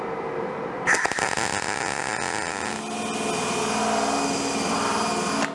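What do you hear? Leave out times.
MIG welder burning plug welds through drilled holes in steel flat bar.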